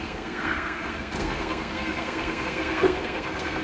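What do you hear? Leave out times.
Veneer rotary peeling lathe running, its electric motors and chain drives turning while the knife peels a log into a sheet of veneer, with a few sharp knocks.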